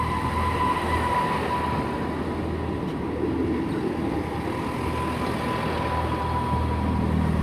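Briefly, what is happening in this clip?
A pair of Class 158 diesel multiple units pulling out and passing close by under power.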